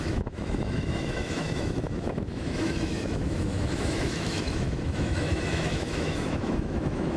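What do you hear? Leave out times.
Freight train of containers and highway trailers on flatcars rolling past close by, a steady loud rumble with the wheels clicking over the rail joints.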